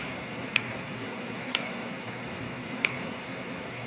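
Four faint, sharp clicks at uneven intervals over a low steady hum: a presenter's clicker advancing the lecture slides.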